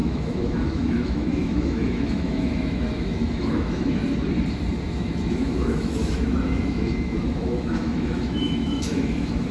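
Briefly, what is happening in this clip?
London Underground S7 stock train running at speed, heard from inside the carriage: a steady rumble of wheels on rail.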